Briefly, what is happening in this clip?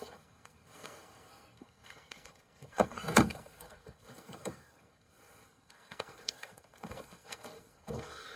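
Scattered knocks and clatter of work under a truck.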